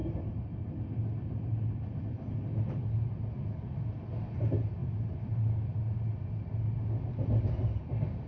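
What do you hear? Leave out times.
Indian Railways express train coach running at speed, heard from inside the coach: a steady low rumble with scattered, irregular clacks from the wheels on the track.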